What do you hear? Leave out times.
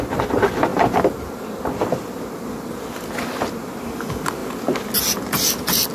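Honeybees buzzing around an open hive.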